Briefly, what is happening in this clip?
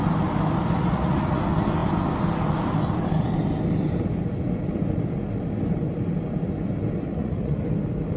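Propane burner of a gas-fired melting kiln, just lit and burning steadily with a loud, even rush of flame.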